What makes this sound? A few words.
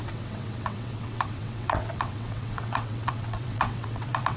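cable connector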